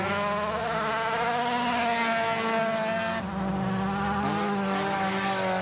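Several folkrace cars racing together on a dirt track, their engines revving hard, each pitch rising and falling as they accelerate and shift, one over another.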